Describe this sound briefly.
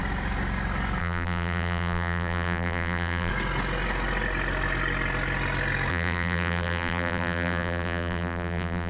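Boat engine idling.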